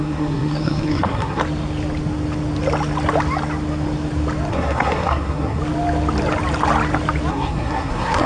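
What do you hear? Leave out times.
A distant motorboat engine hums steadily and low.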